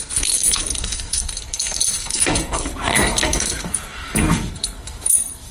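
Raccoon hide being pulled down off the hind leg with a steel skinning rod: scattered rustles and sharp clicks as the skin separates, with light metallic clinks.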